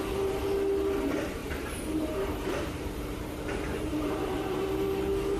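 SMRT C751B electric metro train running, heard from inside the carriage: a low rolling rumble with steady humming tones, a few light knocks, and a faint whine rising slowly in pitch near the end.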